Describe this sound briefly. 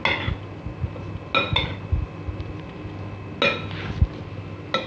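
Metal spoon clinking against a glass bowl as a couscous salad is stirred: about five ringing clinks at irregular intervals, with a few fainter taps before them.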